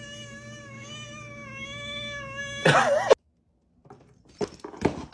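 A cat's long, steady meow, one held note for about three and a half seconds, ending in a louder, wavering cry that cuts off. After a break, a few light rustles and taps as a kitten paws at cardboard and paper.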